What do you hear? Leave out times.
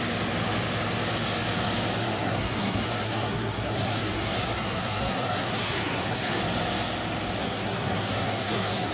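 An engine running steadily at a constant speed, a loud drone.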